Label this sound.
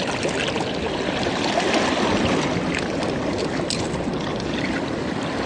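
sea water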